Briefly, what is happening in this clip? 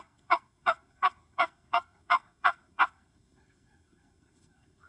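Turkey yelping.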